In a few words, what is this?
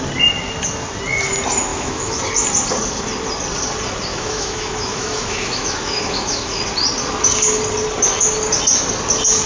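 bird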